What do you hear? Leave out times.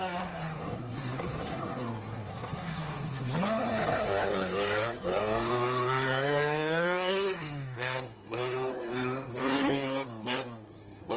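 Rally car engine driven hard along a stage: its note climbs steeply, drops at each gear change or lift off the throttle, and climbs again.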